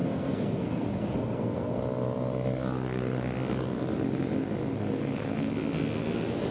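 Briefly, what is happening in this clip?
Several motorcycle engines revving and passing, a loud continuous drone whose pitch rises and falls again and again as the bikes accelerate and ease off.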